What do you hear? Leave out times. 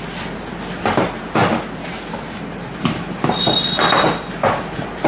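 Steel plate knocking and clicking irregularly as sticky milk-powder dough is kneaded and pressed by hand in it.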